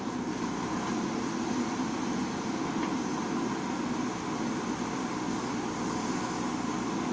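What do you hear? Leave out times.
JCB backhoe loader's diesel engine running steadily as the backhoe arm digs and dumps soil, a constant drone, with a few faint clicks.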